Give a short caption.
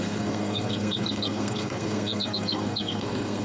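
Baby chicks peeping in quick runs of short, high peeps over a steady, high-pitched insect trill.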